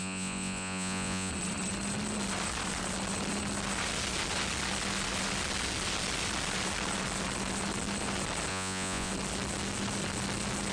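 Quadcopter's electric motors and propellers humming steadily, heard from the camera mounted on the craft. A loud rush of wind on the microphone builds about two and a half to three and a half seconds in.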